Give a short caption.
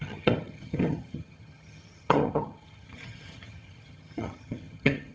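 Kitchen handling noises: bowls and utensils knocked and set down on a worktop in irregular separate clatters.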